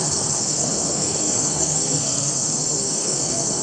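A steady, high-pitched insect chorus drones on without a break, over a low murmur of crowd voices.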